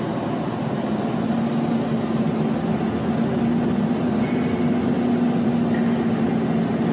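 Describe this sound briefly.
Running noise inside a moving vehicle's cabin: a steady engine and tyre hum.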